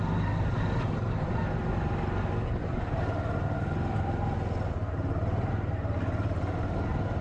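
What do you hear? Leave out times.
Small engine of a homemade trike running steadily, its pitch wandering a little up and down as the revs shift.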